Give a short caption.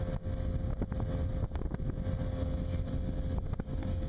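Motorboat engine running steadily under way, a constant drone with a low rumble.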